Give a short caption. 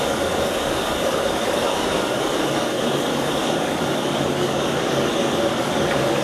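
Monarch 46-inch engine lathe running under power, its 30-horsepower main motor and geared headstock giving a loud, steady mechanical running noise.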